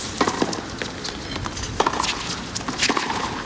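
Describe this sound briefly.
A tennis rally.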